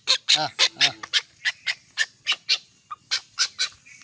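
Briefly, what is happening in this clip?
An egret's bill clicking and pecking.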